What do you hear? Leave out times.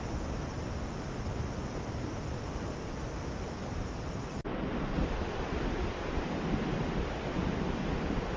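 Steady rush of water from a mountain spring stream.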